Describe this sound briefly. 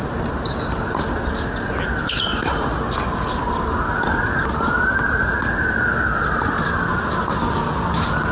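Tennis rally.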